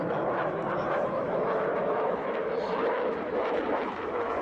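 Dassault Rafale fighter jet in flight, its engines making a steady, loud jet noise with no let-up.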